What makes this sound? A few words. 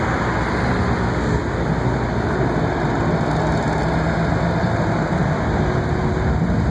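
traffic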